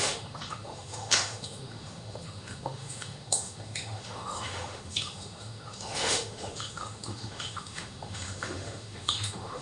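Close-miked eating sounds: mouth smacks and chewing of rice and mutton curry eaten by hand, with fingers squishing and mixing rice on banana leaves, as scattered soft clicks. A steady low hum runs underneath.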